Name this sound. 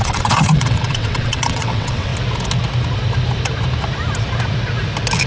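plastic panel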